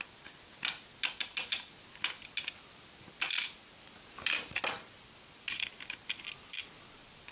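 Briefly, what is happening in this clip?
Irregular small metallic clicks and taps as a Mul-T-Lock cylinder is taken apart by hand: tweezers picking at pins, and brass plug, housing and pin parts set down on a pinning tray. The clicks come singly and in quick clusters, a few sharper than the rest.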